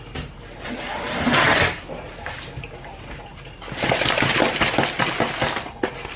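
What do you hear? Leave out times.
Crushed Flamin' Hot Cheetos crumbs rustling and a disposable aluminium foil pan crinkling as a gloved hand rolls a cheese-coated corn dog through the coating.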